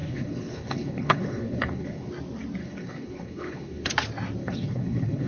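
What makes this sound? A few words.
clicks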